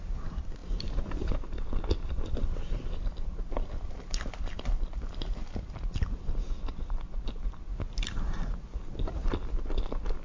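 Close-miked eating sounds of a soft mousse cake: a metal spoon scooping into the cake, and wet mouth sounds of chewing with small irregular clicks and smacks.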